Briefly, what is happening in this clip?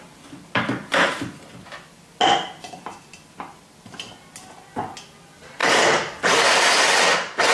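Light clicks and knocks as pieces of onion and chili go into a plastic chopper bowl and the motor unit is fitted.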